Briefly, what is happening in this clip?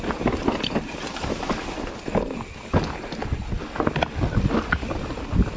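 Mountain bike riding down a rocky, technical trail: tyres rolling and knocking over stones and roots, with the bike rattling and clunking irregularly throughout, and some wind noise on the microphone.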